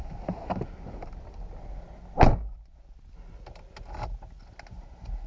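Car driver's door slammed shut with one loud thud about two and a half seconds in, after the rustle and knocks of someone getting into the seat. A few light clicks and knocks follow inside the now closed cabin.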